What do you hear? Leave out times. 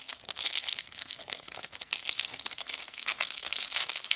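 Thin clear plastic wrapper crinkling as it is pulled and peeled off a small plastic card stand.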